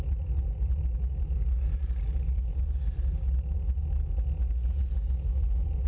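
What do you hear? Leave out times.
Steady low wind rumble buffeting a handlebar-mounted camera's microphone as a road bike descends at speed.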